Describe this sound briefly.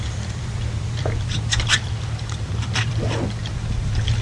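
Boat motor running steadily with a low hum, under scattered light clicks and a faint wash of water.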